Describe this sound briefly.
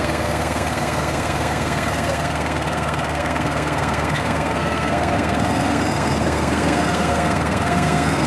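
Heavy truck's diesel engine running steadily to power a truck-mounted loader crane's hydraulics as it lifts and sets interlocking concrete blocks.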